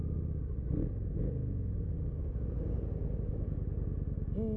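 Kawasaki Vulcan 900 V-twin cruiser engine idling, then pulling away at low speed about a second in, its exhaust pulsing steadily.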